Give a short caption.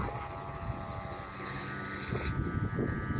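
Flute kite's bamboo flutes (sáo diều) humming several steady tones together in a strong wind, over wind buffeting the microphone in gusts.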